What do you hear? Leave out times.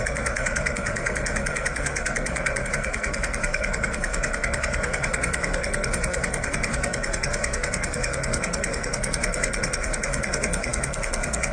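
A faint, steady hum with a fast, even pulse that holds unchanged throughout.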